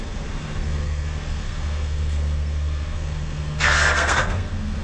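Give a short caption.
Steady low mechanical hum and rumble of a detachable gondola's terminal machinery, heard from inside the cabin as it is carried slowly through the station.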